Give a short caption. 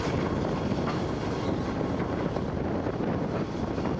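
Three-rail model train running on metal track, heard close up from on board: a steady rumble of wheels and motor, with scattered clicks as the wheels pass over rail joints.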